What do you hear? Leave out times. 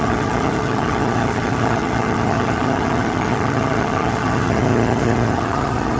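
Engine-driven spray pump running steadily.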